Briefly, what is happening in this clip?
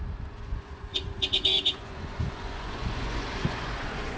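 Motor vehicle running on the road.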